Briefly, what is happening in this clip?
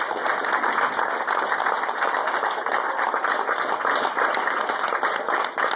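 Audience applauding.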